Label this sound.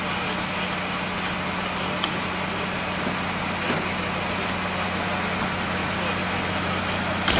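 vehicle engine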